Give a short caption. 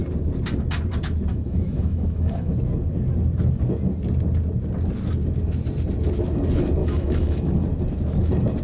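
JR West 485 series electric limited-express train running, heard from the driver's cab: a steady low rumble of the motors and wheels on the rails. Several sharp clicks stand out as the wheels cross rail joints and points.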